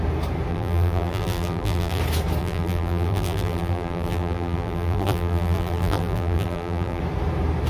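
Hands rummaging in a cardboard box: scattered rustles and crinkles of plastic wrapping and soft knocks against the cardboard, over a steady low hum.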